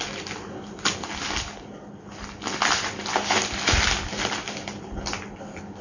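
Plastic packet of dry baby pasta crinkling in irregular bursts of rustling as it is turned over and squeezed in a child's hands.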